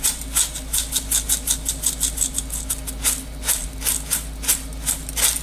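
Spice grinder being twisted to grind seasoning, giving a run of sharp, unevenly spaced clicks, about three a second.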